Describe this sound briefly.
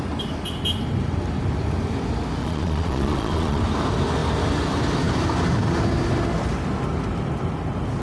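Steady road and traffic noise heard from a moving vehicle.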